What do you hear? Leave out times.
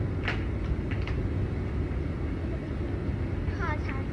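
Steady low rumble and hiss of outdoor ambience on an open ship deck, with brief faint voices now and then.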